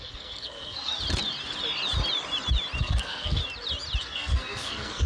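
Caged towa-towa (chestnut-bellied seed finch) singing a fast, unbroken run of high whistled notes, with scattered short low thumps.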